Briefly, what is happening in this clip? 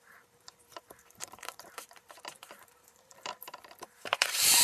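Sped-up small clicks, taps and scrapes of hands and a tool working carbon fibre vinyl wrap on a plastic steering-wheel button housing.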